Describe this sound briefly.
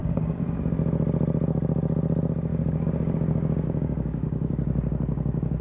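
2023 Yamaha XSR700's 689 cc parallel-twin engine through an Akrapovic carbon full exhaust system with the dB killer removed, at low revs as the bike slows.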